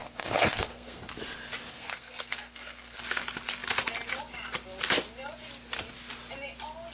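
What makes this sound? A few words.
plastic packaging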